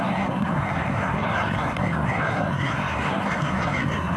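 Many short honking bird calls overlapping, faint over a steady low background rumble, with a couple of sharp knocks in the first two seconds.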